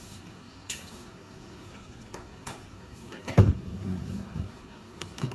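Small scattered clicks and taps of a precision screwdriver working phone screws on a silicone repair mat, with one louder thump and a short low rumble about three and a half seconds in, over a steady low hum.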